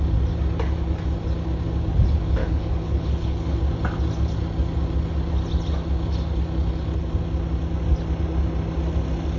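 Steady low hum of running plant machinery with a stack of even low tones, and a few faint clicks as the inverter keypad buttons are pressed.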